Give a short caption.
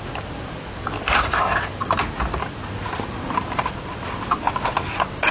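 Small hard-plastic clicks and taps, irregular and continual, as a Playmobil child seat is pushed and fitted into a toy car's seat. There are a couple of dull thumps.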